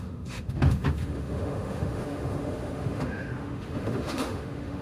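Stockholm metro train's sliding doors opening at a station stop: a loud clunk about a second in as they release, then rattling clicks as they slide, over the car's steady low hum.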